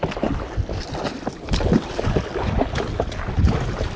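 Sea water splashing and sloshing irregularly against rocks, with wind buffeting the microphone.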